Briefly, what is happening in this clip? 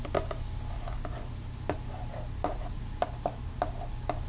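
Long fingernails tapping and drumming on a cardboard eyeshadow palette sleeve. The sound is a stream of quick, irregular clicks, sometimes in fast runs, over a steady low hum.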